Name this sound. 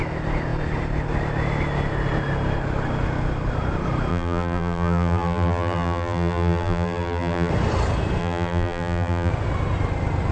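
motorcycle engine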